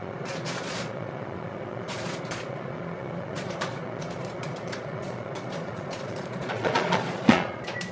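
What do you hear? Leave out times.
A wooden spatula and chopsticks scraping and knocking against a frying pan as spaghetti is tossed and lifted out.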